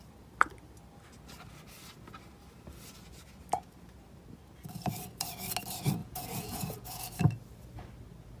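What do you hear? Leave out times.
Handling a glass jar of dried rose petals and oil: a few faint clicks.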